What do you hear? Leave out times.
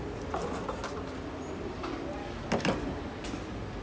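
Plastic washing-machine outer tub being handled and wiped with a rag: scattered knocks and rubbing.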